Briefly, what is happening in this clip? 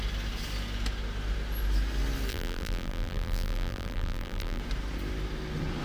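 Heavy diesel truck engine idling steadily, heard from inside the cab.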